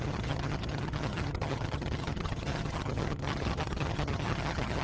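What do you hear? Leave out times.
Piper Super Cub's engine and propeller running steadily at low taxi power, a loud low drone heard from inside the cockpit. The sound is so loud that it overloads and distorts the microphone.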